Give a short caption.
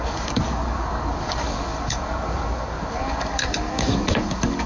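Irregular clicks and taps close to the microphone, like typing, over a faint low hum.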